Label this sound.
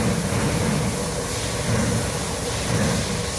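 machinery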